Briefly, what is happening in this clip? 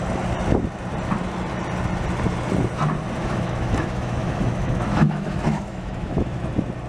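John Deere 590D excavator's four-cylinder turbo diesel running steadily while the boom, bucket and upper structure are worked, with frequent metal clanks and knocks.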